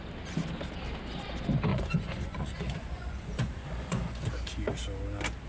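A small open cart driving slowly, its motor a steady low hum, with a scattering of sharp knocks and rattles from the cart's body and fittings.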